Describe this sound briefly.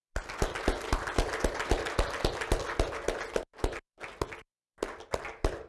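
Church congregation applauding.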